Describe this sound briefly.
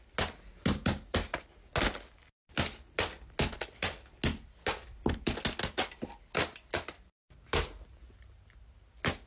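Fidget toys being pressed and popped: a long series of sharp pops and clicks in quick runs, with short breaks between them.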